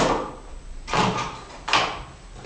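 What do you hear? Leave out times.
Hand rummaging inside a cardboard camera box, cardboard and packaging scraping and rustling in a few short scrapes.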